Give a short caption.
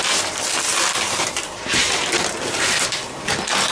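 Brown paper crinkling and rustling in irregular bursts as it is rolled tightly around a bacon-wrapped meat roll and its ends are folded shut.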